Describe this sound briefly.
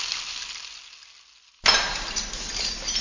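Looped percussion textures from the Orcophony sample library's Textures patch.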